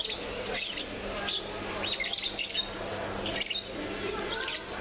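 Caged birds squawking and chirping in short calls repeated every half second or so, over a steady low hum.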